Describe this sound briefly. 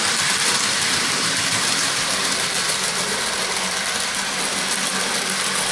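N gauge model locomotive running unseen on the layout.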